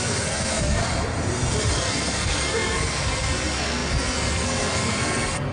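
A steady, even hiss with a few low thumps; it cuts off suddenly near the end.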